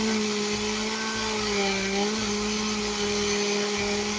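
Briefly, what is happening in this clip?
Countertop blender motor switched on and running at full speed, blending fruit and milk into a smoothie.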